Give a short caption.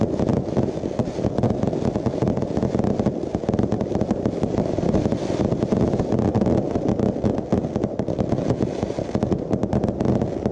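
Fireworks display in a continuous barrage: aerial shells and ground batteries firing and bursting in a dense, unbroken rapid succession of booms and bangs, loud and steady throughout.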